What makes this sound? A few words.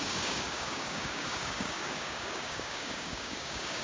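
ocean surf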